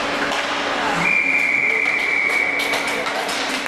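A referee's whistle in one long steady blast of about two seconds, stopping play in an ice hockey game, over the noise of the rink hall. A few sharp knocks sound near the end.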